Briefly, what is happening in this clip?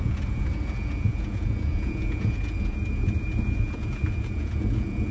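Fokker 100 cockpit on the landing rollout: a deep, steady rumble from the airliner rolling down the runway, easing slowly as it decelerates. A thin, steady high-pitched tone sits above it.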